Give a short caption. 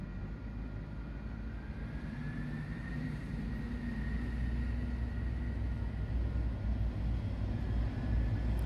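Two diesel-electric locomotives, DC 4726 and DF 7023, approaching with a low engine rumble that grows steadily louder.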